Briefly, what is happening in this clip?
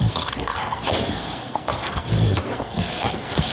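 Two pit bulls play-fighting: scuffling on the couch and clicks of mouths and teeth.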